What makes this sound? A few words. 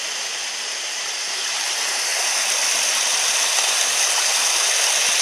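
waterfall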